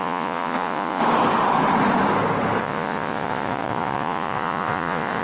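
Road traffic noise: a car driving past on the street, a steady rush of tyre and engine noise that swells slightly about one and a half seconds in and then evens out.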